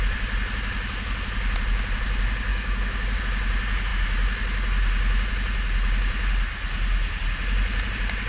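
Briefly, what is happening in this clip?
Motorcycle engine idling steadily while stopped at a light.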